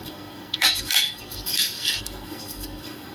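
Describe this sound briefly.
Sharp clicks and clatters on a metal serving tray as crisp bacon pieces are picked up and handled by hand.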